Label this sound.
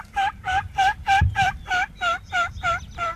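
wild turkey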